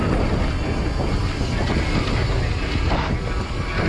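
Wind buffeting a bike-mounted camera's microphone, with the steady rumble and small knocks of a mountain bike rolling fast over a dirt trail.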